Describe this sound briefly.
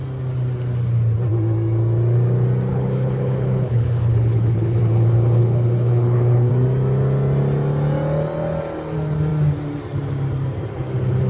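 Kawasaki Z1000's inline-four engine pulling along a twisty road, its revs climbing and falling again and again as the throttle is opened and closed through the bends, with wind noise underneath.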